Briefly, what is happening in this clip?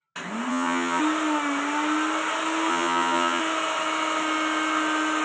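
A few light knocks as the steel jar is handled and set on the base.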